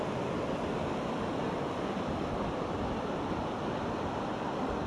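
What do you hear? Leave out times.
Steady rush of breaking ocean surf.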